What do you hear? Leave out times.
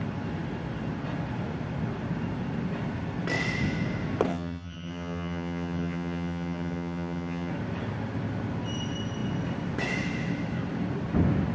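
A steady low rumble fills the space.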